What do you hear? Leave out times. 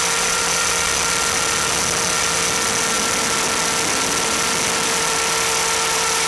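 Align T-REX 500 ESP electric RC helicopter in flight, heard from a camera mounted on it: a loud, steady whine from the electric motor and gears over the rush of the rotor blades. A lower hum drops out and returns a few times.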